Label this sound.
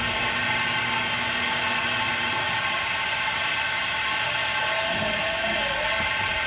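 CNC machine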